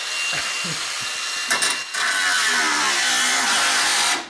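A Milwaukee cordless power tool running loud and steady in two long stretches, briefly broken about one and a half seconds in; the second stretch is a little louder, and it stops near the end.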